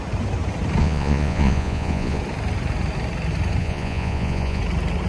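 Engine of a wooden passenger boat running slowly with a steady low rumble as it nears shore. The rumble swells briefly between one and two seconds in.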